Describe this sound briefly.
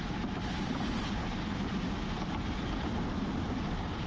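Steady rushing of wind on the microphone with rolling road noise from a bicycle moving at speed, with a few faint knocks.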